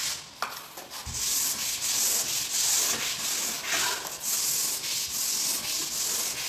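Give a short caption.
A hand-held tool rubbing and scraping over textured vinyl wallpaper as the freshly hung sheet is worked flat against the wall.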